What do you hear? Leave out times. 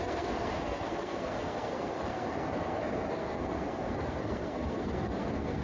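Ocean surf washing onto a sandy beach as a steady rush, with wind rumbling on the microphone.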